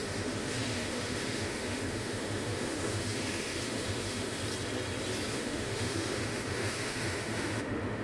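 Pork ribs and garlic sizzling in hot oil in a frying pan as they are stirred, a steady frying hiss. The hiss softens about seven and a half seconds in, as cooking wine is poured into the pan.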